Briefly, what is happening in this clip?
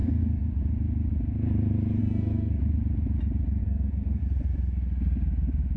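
Honda CB500X's parallel-twin engine heard at its LeoVince LV10 slip-on exhaust, pulling at low to moderate revs in stop-and-go traffic. The revs rise and fall repeatedly with throttle and gear changes.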